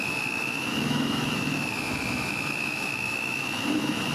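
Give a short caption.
Corded DeWalt drill spinning an aeration wand in a glass carboy of stout wort, aerating it after the yeast is pitched.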